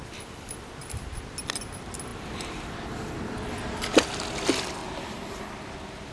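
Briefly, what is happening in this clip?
A few light clicks and metallic clinks from a spinnerbait and its line being handled while a small bass is unhooked.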